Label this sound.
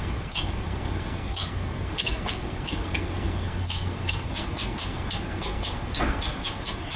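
animal call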